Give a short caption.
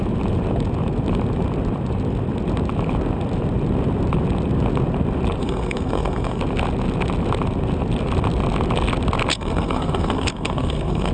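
Bicycle riding over a rough, patched road surface: a steady rumble of tyre and wind noise, with several sharp knocks and rattles scattered through.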